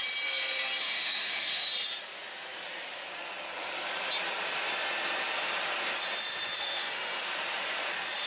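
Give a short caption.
Angle grinder with an abrasive cut-off disc cutting through a flat, rusty steel bar: a continuous high grinding whine.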